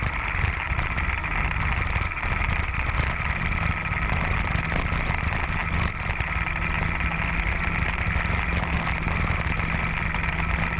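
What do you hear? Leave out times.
Onboard sound of a Bambino kart's small 50cc two-stroke engine running at racing speed.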